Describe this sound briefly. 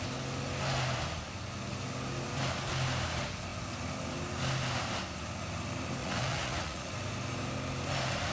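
A wood chipper's engine runs steadily while it chips branches.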